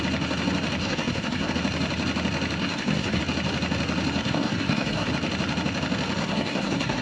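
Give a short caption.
Angle grinder with a cutoff wheel running loud and steady as it cuts into a seized upper control arm nut that jammed on its last threads.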